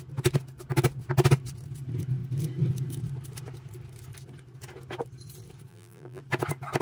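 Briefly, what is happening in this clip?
Kitchen knife chopping eggplant on a plastic cutting board, in runs of quick cuts. After a break, more knife strokes on the board over a low hum.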